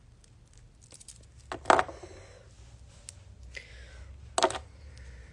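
Handling noise close to a phone's microphone: two loud knocks, about two seconds in and again about four and a half seconds in, with faint rustling and small clicks between them.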